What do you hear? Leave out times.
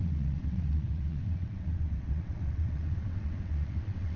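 Cabin noise of a Boeing 777-300ER taxiing, heard inside the cabin by the wing.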